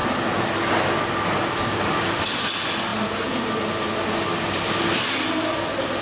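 Steady rumble and hiss of a moving vehicle heard from inside it, under a faint steady hum. Two brief high hissing squeals come about two and a half seconds in and near the end.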